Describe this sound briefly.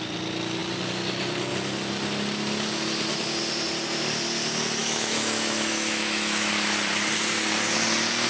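Turbocharged diesel engines of John Deere light pro stock pulling tractors.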